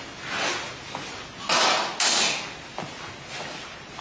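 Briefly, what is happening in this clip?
Gas-powered game guns firing in a large, echoing hall.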